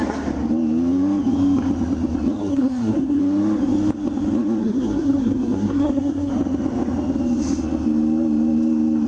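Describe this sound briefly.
Motorcycle with a straight-pipe exhaust and no muffler running under way, its engine note rising and falling again and again as it accelerates and eases off.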